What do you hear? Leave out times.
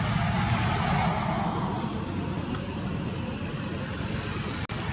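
Road traffic: a steady low engine rumble.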